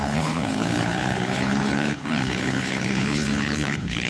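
Sport quad and dirt bike engines revving hard as they accelerate away in a drag race, the pitch climbing, dropping sharply about two seconds in at a gear shift, then climbing again.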